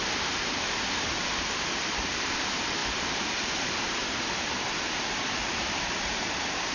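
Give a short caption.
River rapids: whitewater rushing steadily, a dense unbroken roar of water.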